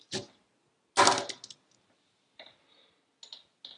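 Pen and paper handled on a table: a few scattered light clicks and taps, with one louder, sharp crackling knock a little over a second in.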